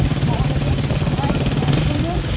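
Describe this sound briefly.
Small motorcycle engine running at a steady speed with a constant low hum and road rumble, ridden along a concrete farm road.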